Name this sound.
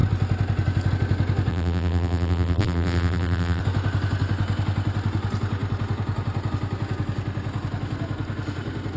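motorcycle engine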